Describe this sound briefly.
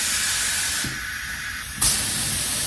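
Compressed-air spray gun hissing steadily while spraying primer onto a car bonnet.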